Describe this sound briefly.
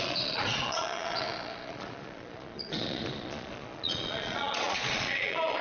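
A basketball bouncing on a hardwood gym floor during play, echoing in a large hall, with players' voices calling out on the court.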